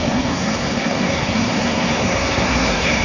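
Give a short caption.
F/A-18 fighter's twin jet engines running at taxi power: a steady rush with a thin high turbine whine that rises a little.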